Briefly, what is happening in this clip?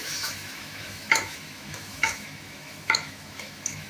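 A spoon stirring brinjal pieces and freshly added spice powders in oil in a stainless steel pan, over a frying sizzle. Several sharp clinks of the spoon against the pan.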